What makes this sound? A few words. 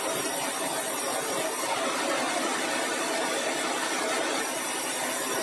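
band saw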